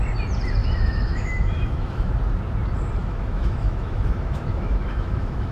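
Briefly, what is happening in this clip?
Small birds chirping in short bouts of quick rising notes and trills over a steady low background rumble.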